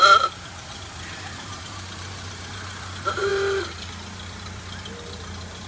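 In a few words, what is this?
car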